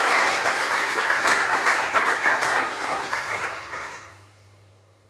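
Audience applauding, fading away about three and a half to four and a half seconds in.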